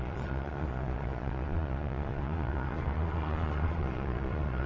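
Distant jet airliner engines running: a steady low rumble with a faint whine, getting slightly louder.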